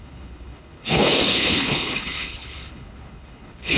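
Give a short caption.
A person breathing forcefully through a chi gung exercise.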